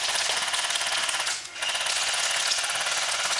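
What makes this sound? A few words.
airsoft gun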